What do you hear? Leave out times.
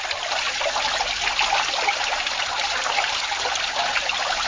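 Water trickling and splashing steadily as it falls in thin streams from a decorative fountain.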